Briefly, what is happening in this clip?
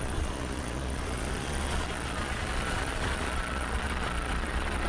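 Road traffic on a busy street.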